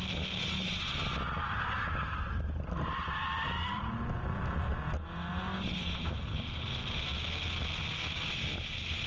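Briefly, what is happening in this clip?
Nissan 240SX drifting through repeated 360-degree spins, heard from inside the cabin. The engine revs up and down while the rear tyres squeal in three long stretches.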